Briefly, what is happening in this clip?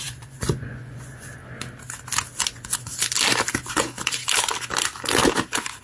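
A card pack's wax-paper wrapper being torn open and crinkled.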